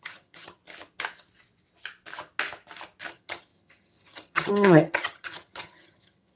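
A deck of oracle cards being shuffled by hand: a quick, uneven run of crisp card flicks and slaps.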